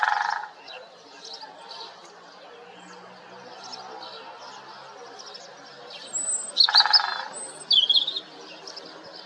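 Male great spotted woodpecker drumming on a tree trunk: two short, very rapid rolls, one at the start and one about six and a half seconds in. Small birds chirp throughout.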